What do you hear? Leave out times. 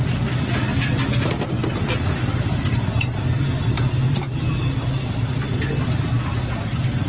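A steady low machine hum runs under clinks of metal and glass.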